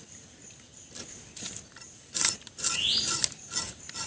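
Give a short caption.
Small khayra fish scraped and cut against a boti's fixed blade.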